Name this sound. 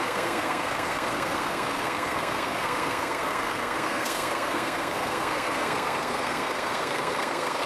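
bus engine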